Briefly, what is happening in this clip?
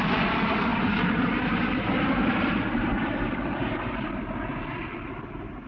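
Jet airliner passing over.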